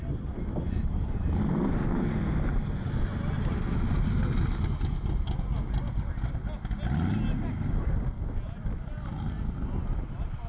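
Shelby Cobra roadster's V8 engine running at low revs, a steady low exhaust rumble, with people's voices over it.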